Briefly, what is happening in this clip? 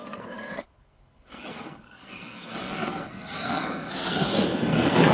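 ARRMA Kraton 6S RC truck's brushless electric motor whining and its tyres scrabbling on loose dirt as it speeds about.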